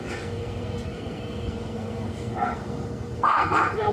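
A small dog barking: a fainter bark, then two loud barks in quick succession near the end.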